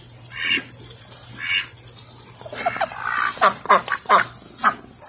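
Domestic ducks quacking: a couple of faint calls first, then a quick run of about five short, loud quacks in the second half.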